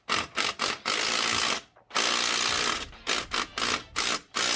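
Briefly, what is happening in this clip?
Cordless DeWalt power driver spinning a socket to run down the nut on an exhaust V-band clamp. It fires in several short triggers.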